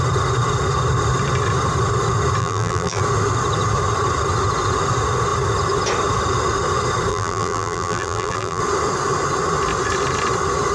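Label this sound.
ambient noise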